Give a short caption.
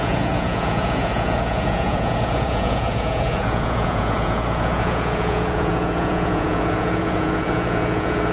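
Standard DI 460 tractor's diesel engine running steadily under load while driving a super seeder through cotton stalks in first medium gear.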